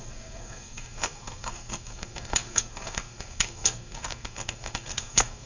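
Typing on a computer keyboard: a quick, irregular run of key clicks as a short phrase is typed, over a steady low hum.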